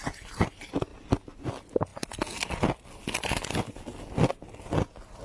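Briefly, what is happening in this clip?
Freezer frost being chewed close to the microphone.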